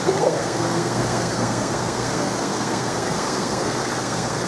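Heavy thunderstorm rain pouring down, a steady even rushing hiss.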